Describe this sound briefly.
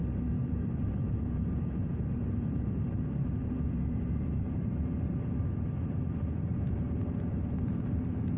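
Airliner cabin noise heard from a window seat over the wing on landing approach: the engines and rushing airflow make a loud, steady roar with a low hum.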